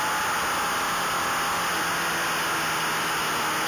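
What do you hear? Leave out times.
Racing motorcycle engine at speed, heard onboard over heavy wind rush.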